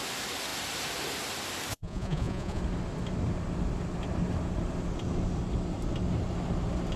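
Heavy rain pouring onto a paved street, a steady hiss. About one and a half seconds in it cuts to the inside of a car driving through a flooded street: a louder low rumble of engine, tyres in water and rain, with a faint tick about once a second.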